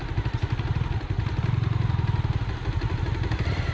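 Motorcycle engine running at low revs while the bike is ridden slowly off-road, its exhaust note pulsing steadily and swelling slightly about one and a half seconds in.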